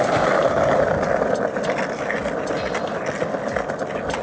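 Skateboard wheels rolling over stone paving tiles during a freestyle walking trick. The rolling noise is steady and slightly louder about half a second in, with light clicks scattered through it.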